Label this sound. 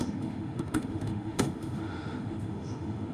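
laptop keyboard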